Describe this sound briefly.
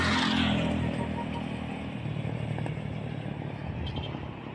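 Road traffic passing on a highway: cars and a motor scooter drive by one after another, each swelling and fading with engine and tyre noise.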